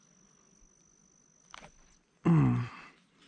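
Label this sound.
insect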